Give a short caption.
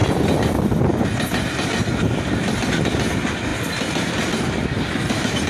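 Freight train passing close by on the rails.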